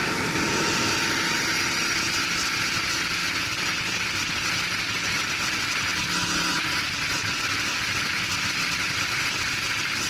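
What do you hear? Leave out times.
Racing go-kart engine running under load, heard from a camera mounted on the kart, with a steady rush of wind and road noise. Its pitch rises and falls slowly as the kart drives through corners.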